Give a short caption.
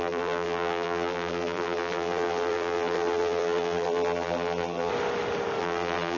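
A 7-inch FPV quadcopter's motors and propellers whining steadily in flight, heard with wind noise.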